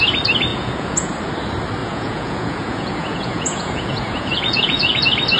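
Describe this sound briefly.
A songbird singing a trill.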